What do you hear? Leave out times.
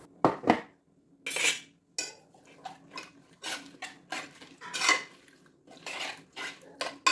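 Kitchen clatter: a string of separate clinks and taps from spoons, a plastic spice box and a pressure cooker pot as spices are added to sambar.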